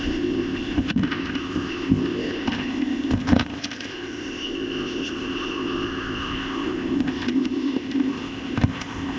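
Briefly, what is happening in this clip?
MX1-class motocross bike engine at full throttle, heard close up from the rider's own bike, accelerating away from a race start and down the track.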